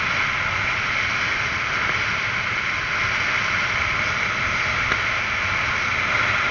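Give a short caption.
Wind rushing over the camera of a paraglider in flight. It swells and eases with the airflow.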